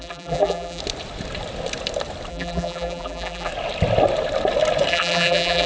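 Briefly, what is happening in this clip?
Shallow surf heard underwater: a muffled, steady wash of churning water and bubbles from breaking waves.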